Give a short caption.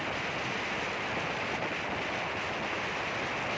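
Steady wind rushing over a phone microphone on the roof of a moving bus.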